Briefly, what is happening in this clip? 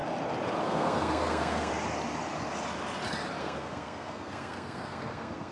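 Wind and road noise from a road bike on the move.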